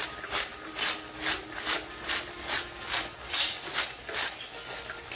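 Salt shaken from a shaker into a pot, a regular run of short gritty rasps about two to three a second, with one louder knock near the end.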